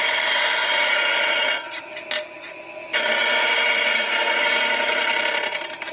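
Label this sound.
drill press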